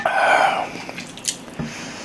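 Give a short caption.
A person slurping and swallowing pork soup broth from a wooden spoon, a mouthful at a time, with a few sharp clicks of the spoon.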